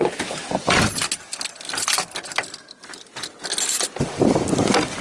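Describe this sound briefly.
A bunch of keys jangling as a door is locked with them, along with irregular footsteps crunching in snow.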